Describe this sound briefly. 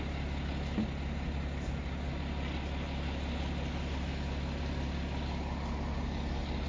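Diesel engines of a fire engine pumper and a ladder truck running, first idling steadily.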